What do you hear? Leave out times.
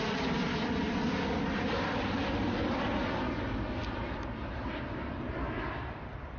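Boeing 737 MAX 8 with CFM LEAP-1B engines at take-off thrust, climbing out past overhead.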